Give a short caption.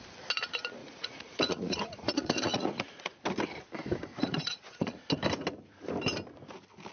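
Hand tools being worked on metal: ratchet-like clicking and metal parts clinking in irregular bursts.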